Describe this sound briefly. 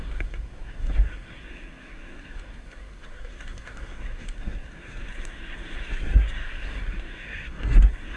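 Canyon Torque freeride mountain bike riding fast down a dirt trail, heard from a helmet-mounted camera: wind rumble on the microphone with the tyres and bike rattling over the ground. A few hard knocks from bumps break through.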